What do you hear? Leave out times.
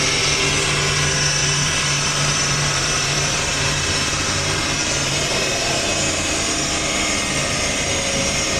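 Steady mechanical drone of dyno-bay machinery, held at an even pitch with a low hum and no revving.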